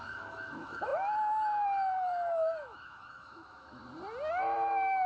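A dog howls twice, about a second in and again near four seconds. Each howl rises, holds and slides down at the end. An ambulance siren wails steadily behind it.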